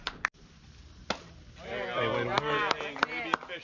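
Sharp clicks at an uneven pace, with a brief dropout about half a second in, then spectators' voices talking over them from about two seconds in.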